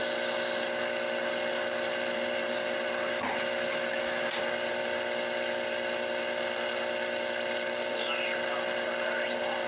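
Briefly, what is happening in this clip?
Homebrew AM reflex receiver, tuned to the top of its dial where it picks up shortwave utility stations, heard through its audio amplifier. It gives a steady hum and hiss.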